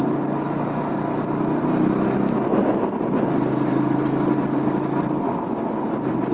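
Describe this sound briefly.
Motorcycle running on the road.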